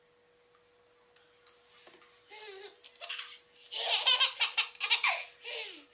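A toddler laughing hard in quick repeated bursts, starting a couple of seconds in and loudest in the second half. A faint steady hum lies underneath.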